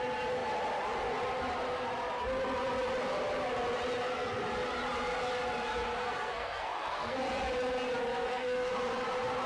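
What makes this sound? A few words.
drone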